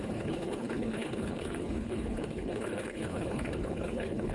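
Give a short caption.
B&M inverted roller coaster train running over its track, a loud steady rumble of wheels and rushing air.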